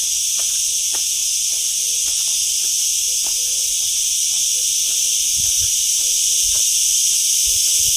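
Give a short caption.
A dense, steady chorus of insects chirping.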